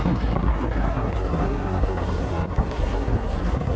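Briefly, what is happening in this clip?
Wind buffeting the microphone of a moving motorcycle, with the bike's engine running under it as a steady, heavy low rumble.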